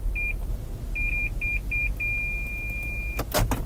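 Lexus RX 450h parking-sensor warning beeping in the cabin in reverse: single high beeps about a second apart quicken and merge into a steady tone for about a second, the sign of an obstacle very close behind. The tone cuts off and two sharp clicks follow.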